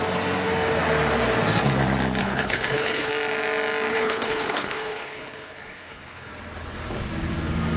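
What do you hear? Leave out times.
Competition cars accelerating hard past, one after another, their engines revving up and dropping in pitch at each gear change.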